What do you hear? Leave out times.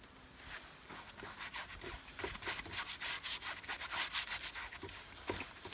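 Brush scrubbing oil paint onto a stretched canvas in quick, scratchy strokes.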